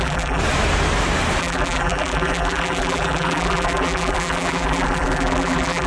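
Steady city street ambience dominated by the low rumble of road traffic.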